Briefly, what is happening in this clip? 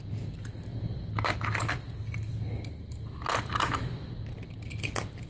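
Small plastic First Gear toy garbage carts clicking and knocking against each other and a plastic box as they are packed in one by one. The clicks are sharp and irregularly spaced, about eighteen in all.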